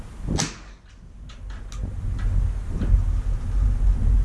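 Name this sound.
rifle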